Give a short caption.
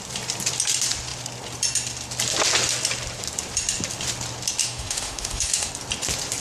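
Hand-ratchet come-along being worked stroke after stroke, its pawl clicking in quick runs of sharp ticks with short gaps between strokes, as it tightens the chain and cable pulling on a rooted oak.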